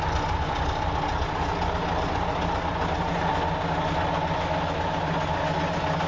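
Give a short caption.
A 1979 Scania 141's V8 diesel idling steadily, close to its side exhaust pipe. The engine runs smoothly.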